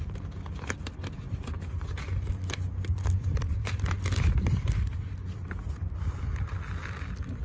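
Paper seed packet being peeled open by hand, crackling and crinkling in quick irregular clicks, over a low steady rumble.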